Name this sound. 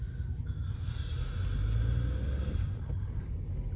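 car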